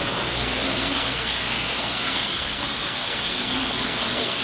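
Water spraying from a hose onto a plastic cutting board, rinsing a filleted eel: a steady, loud hiss.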